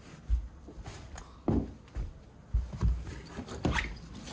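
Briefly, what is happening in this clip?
Boots being pulled on and stepped into on a hard floor: irregular thumps and knocks.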